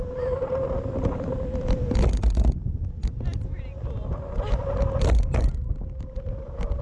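Wind buffeting the microphone of a camera mounted on a parasail tow bar in flight: a low rumble with sharper gusts about two and five seconds in, over a steady hum.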